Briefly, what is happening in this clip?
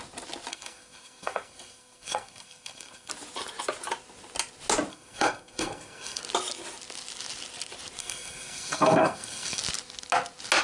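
Wooden chair legs and stretchers knocking and clunking as they are worked into the glued sockets of a wooden rocking-chair seat, and the chair is set down and turned over on the bench.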